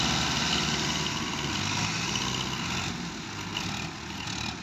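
Diesel tractor engines running steadily under load, pulling a heavily loaded trolley, fading away in the second half.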